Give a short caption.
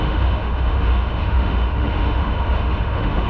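Motorcycle engine idling low.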